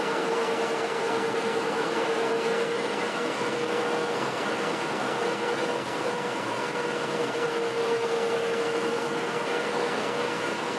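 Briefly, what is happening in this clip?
Cabin noise inside a Boeing 737-700 on approach: a steady rush of airflow and CFM56-7B jet engine noise with a droning hum that wavers slightly in pitch now and then.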